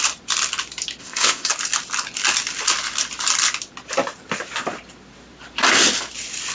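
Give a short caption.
Cellophane shrink wrap being torn off a trading-card box and crinkled, with foil card packs rustling as they are handled.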